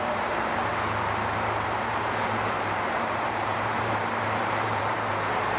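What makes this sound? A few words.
diesel train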